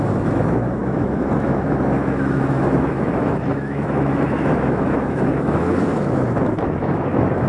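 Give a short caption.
ATV engine running while riding.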